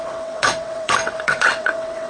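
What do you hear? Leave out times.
Hammer blows on a MIG-welded 2 mm aluminium plate clamped in a steel bench vise, folding the butt weld over in a bend test.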